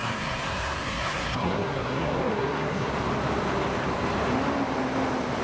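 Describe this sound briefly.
Tour bus engine running under road noise.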